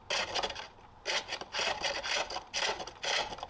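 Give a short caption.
Pole-lathe bowl turning.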